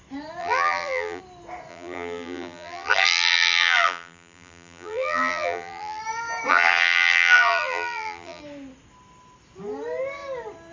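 Domestic cats in a territorial standoff yowling at each other: long wavering caterwauls that rise and fall in pitch, with two louder, rougher yowls about three and six and a half seconds in, the threat calls that come before a cat fight.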